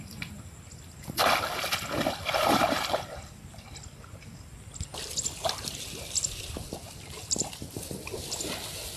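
Muddy water splashing and sloshing as a person wades through a flooded rice paddy, loudest for about two seconds starting a second in. After that, quieter small splashes among the rice plants, with faint high ticks about once a second.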